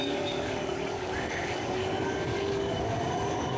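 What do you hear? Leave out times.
GVB Amsterdam tram running past at close range on street track: a steady rumble of wheels on the rails, with several drawn-out whining tones from the wheels and drive.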